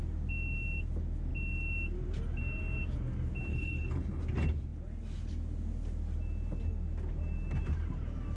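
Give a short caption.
Tram standing at a stop with a steady low hum from its equipment, while the door warning sounds.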